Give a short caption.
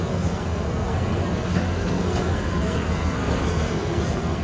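Steady low ambient rumble with no distinct events.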